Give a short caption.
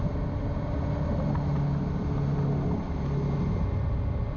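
Honda ST1300 Pan European motorcycle on the move, its V4 engine running steadily under a constant rush of road noise. The engine pitch drifts slowly up and down.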